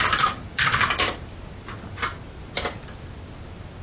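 Computer keyboard typing, faint: two quick runs of keystrokes in the first second and a half, then a few single key presses.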